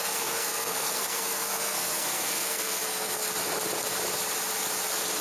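Motorboat engine running with a steady hum, over a constant rushing noise of wind and water.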